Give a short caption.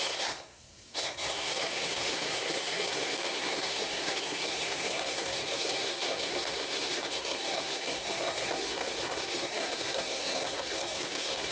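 Electric hand blender with a chopper bowl attachment running steadily, blending basil pesto.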